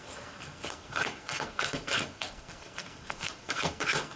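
Deck of tarot cards being shuffled by hand: a run of quick, irregular card snaps and slaps starting about a second in.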